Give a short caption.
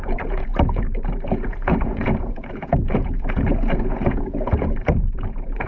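Water splashing and sloshing around an acoustic guitar being dunked and drawn through the water beside a paddleboard, in a choppy run of many short splashes, with a few faint steady tones underneath.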